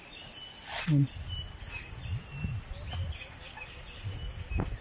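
Steady high-pitched insect chorus outdoors, with short faint bird chirps over it. A brief voice sound comes about a second in, and a single knock near the end.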